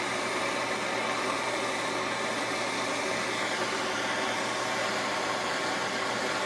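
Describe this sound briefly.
Gas torch flame hissing steadily as it heats a silver-solder joint on a bandsaw blade.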